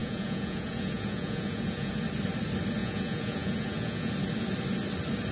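Steady, even hiss of measurement test noise played through a custom line-array speaker box, its two 10-inch drivers and tweeter running together for a combined frequency-response measurement.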